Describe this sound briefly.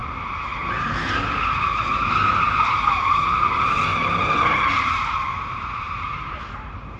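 Car tyres squealing as the car spins donuts.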